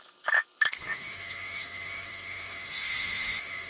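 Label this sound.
metal lathe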